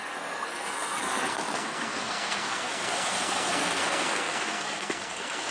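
Street traffic: cars driving past across the tram tracks, a steady noise of tyres and engines.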